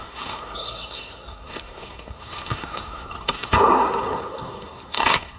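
Footsteps crunching through dry leaf litter and twigs on a woodland floor, with one sharp crack near the end.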